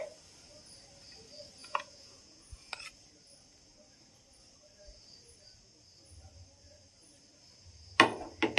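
Spatula working on a tawa as a cooked besan chilla is taken off: a few light taps and clicks, then near the end several loud scraping strokes.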